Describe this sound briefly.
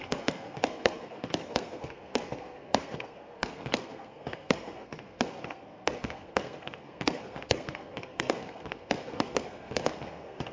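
Firework King Warrior 100-shot barrage cake firing.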